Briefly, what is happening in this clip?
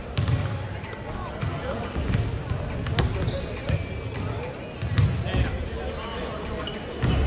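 Basketballs bouncing on a hardwood gym floor in irregular thumps, with people talking indistinctly in the background.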